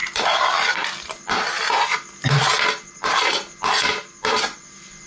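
A white spoon scraping sliced banana off a patterned plate into a pot of custard: a run of short scrapes and clinks of the spoon on the plate.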